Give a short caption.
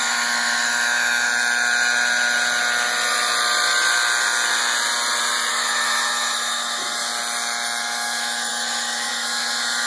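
Nitro-powered RC helicopter with an MD 530 scale body: the glow engine and rotor run with a high, steady whine.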